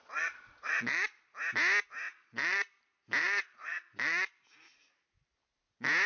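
A duck quacking loudly close by: a run of about a dozen harsh quacks, several in quick pairs, then a pause and one last quack about six seconds in.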